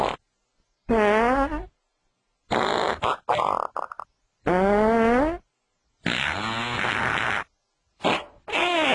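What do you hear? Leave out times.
A string of about a dozen short, loud blasts, each with a buzzy pitch that wavers and slides up and down, cut apart by dead silence.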